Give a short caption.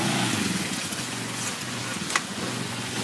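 ATV engines running and revving as quads ride around a dirt clearing, their pitch rising and falling with the throttle.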